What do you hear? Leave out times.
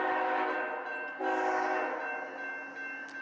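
A Union Pacific GE ES44AC locomotive sounds its horn on approach to a grade crossing: two long blasts, a short one and a final long one.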